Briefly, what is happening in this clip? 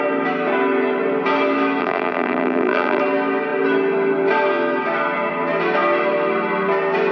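A partial peal of four church bells, tuned D, E, F-sharp and B and cast in 1922 by Colbacchini of Trento and Cavadini of Verona, ringing together to call people to a church service. Their strikes overlap without a break.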